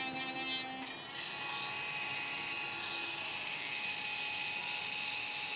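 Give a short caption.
Small DC motor hand drill with a metal chuck running with a steady whine.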